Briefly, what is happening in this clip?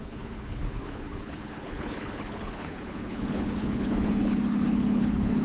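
Seaside ambience: wind buffeting the microphone, small waves washing against rocks, and distant beachgoers' voices.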